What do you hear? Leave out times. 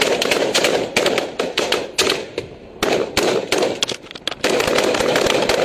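Rifle fire: many overlapping shots in a near-continuous barrage.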